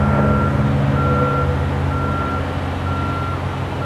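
Cessna 172S Skyhawk SP's four-cylinder Lycoming engine and propeller droning steadily overhead in a climb. Over it, a vehicle's reversing alarm beeps about once a second.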